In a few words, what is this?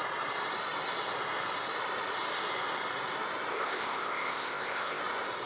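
gas torch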